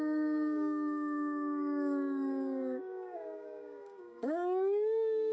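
Gray wolf howling: a long howl that slowly falls in pitch and breaks off about two and a half seconds in, then after a short dip a new howl swoops sharply upward and holds a steady note.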